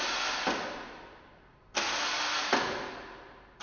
Poznan, underground parking lot - scooter
riding my scooter around the garage and the recorder. great, grainy, dense reverb.